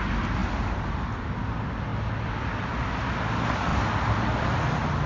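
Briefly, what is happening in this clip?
Road traffic on a multi-lane city avenue.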